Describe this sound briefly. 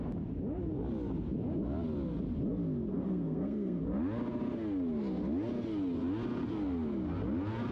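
Sport motorcycle engines: an engine note rising steadily under acceleration.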